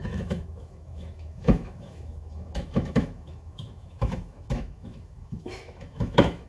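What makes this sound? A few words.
can opening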